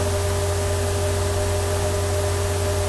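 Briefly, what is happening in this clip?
Steady electrical hum: a low drone with a couple of higher steady tones above it, unchanging throughout.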